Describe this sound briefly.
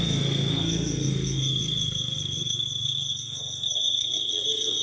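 Crickets chirping in a steady night chorus, one high trilling line over another.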